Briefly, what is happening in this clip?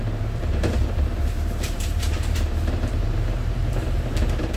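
Wright StreetDeck double-decker bus on the move, heard from the upper deck: a steady low engine drone with a faint steady whine. The body and fittings rattle and creak.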